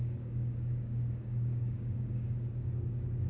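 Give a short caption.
Polaris RZR Pro R four-cylinder engine with an EVO header and muffler idling steadily at about 1,300 rpm on an engine dyno.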